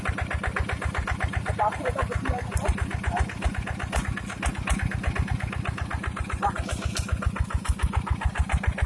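Single-cylinder diesel engine of a two-wheel hand tractor running at idle, a quick, even beat of firing pulses that grows louder near the end.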